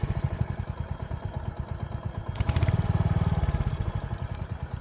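Royal Enfield motorcycle engine running under way with an even, rapid low pulse, getting louder for about a second around three seconds in.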